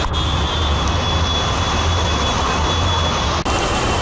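Heavy monsoon rain pouring onto a waterlogged street: a loud, steady roar of rain and running floodwater with a low rumble underneath.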